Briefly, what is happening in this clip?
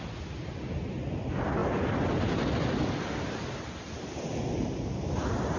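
Ocean waves breaking on a beach.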